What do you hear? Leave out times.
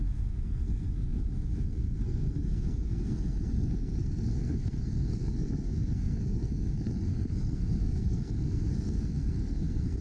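Steady rumble of wind and road noise from a moving car, picked up by a camera mounted on its hood.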